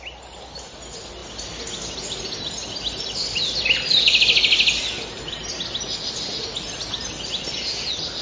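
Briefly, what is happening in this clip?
Birds chirping over a steady high insect buzz.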